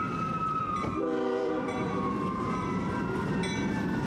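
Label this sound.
freight train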